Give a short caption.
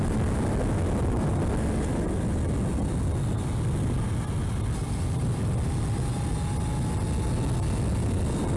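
Kawasaki Ninja ZX-6R's inline-four engine running at track speed, loud and buried under heavy wind noise on a helmet-mounted microphone.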